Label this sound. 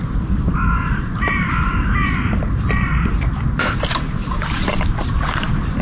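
crow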